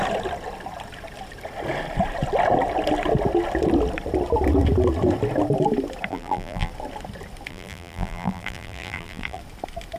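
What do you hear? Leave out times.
Underwater water noise heard through a GoPro camera's housing.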